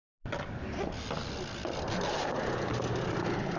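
BMX bike rolling across skatepark concrete: a steady tyre hiss with scattered clicks and knocks from the bike and its wheels, after a brief cut to silence just after the start.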